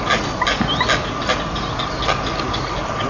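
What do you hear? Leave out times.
Grey heron nestlings' begging calls: an uneven scatter of short, sharp clicking and chattering notes over a steady faint hum.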